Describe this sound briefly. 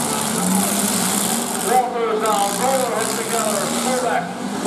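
Several demolition derby cars' engines running and revving up and down together as the cars shove against one another.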